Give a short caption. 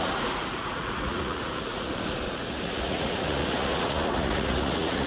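Surf breaking on a sandy beach: a continuous wash of waves.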